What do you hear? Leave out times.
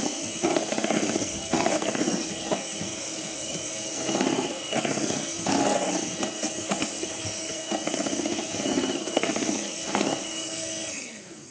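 Electric hand mixer running steadily as its beaters mix flour into egg batter.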